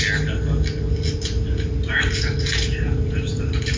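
Poker chips clicking lightly several times as players handle them at the table, heard faintly over a steady low hum from a TV broadcast played back on a screen, with faint murmured speech.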